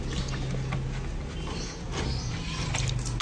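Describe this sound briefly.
Scattered clicks, knocks and rattles of plastic and metal parts as screws are undone and the evaporator coil is worked loose from a split air conditioner's indoor unit.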